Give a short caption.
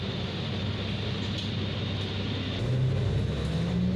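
Inside a city bus while it drives slowly in traffic.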